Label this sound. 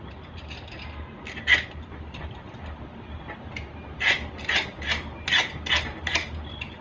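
vegetable peeler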